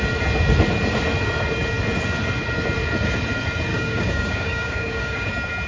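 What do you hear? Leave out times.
Freight train of empty intermodal flatcars rolling past, with wheel clatter and a thin steady whine. After a cut, an approaching Union Pacific diesel locomotive sounds its air horn over a low engine rumble: four short blasts.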